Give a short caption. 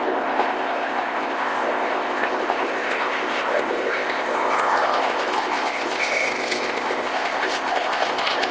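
A passenger train of coaches rolling past, its wheels clattering steadily over the rails.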